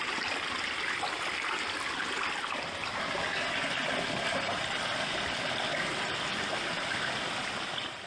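Small woodland stream trickling and splashing over stones, a steady running-water sound.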